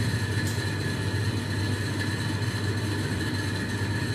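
Steady low machine hum with faint steady high-pitched tones above it.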